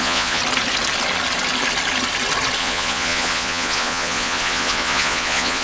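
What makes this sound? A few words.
running water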